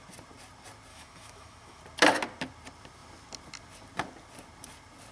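Upper radiator hose being twisted and wiggled by hand on its connector: quiet handling noise with faint ticks, a short loud scrape about two seconds in and a smaller knock near four seconds.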